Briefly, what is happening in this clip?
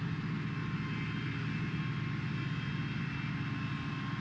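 Oxbo 9630 self-propelled sweet corn harvester running at work: a steady diesel engine hum under a broad mechanical rush from the machine.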